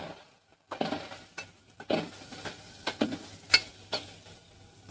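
Steel ladle stirring sliced potatoes in an aluminium pressure cooker, making a string of irregular scrapes and knocks against the pot.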